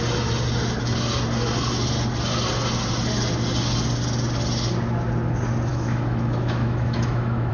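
Otis hydraulic elevator's doors sliding slowly closed, a soft rubbing sound over a steady low hum.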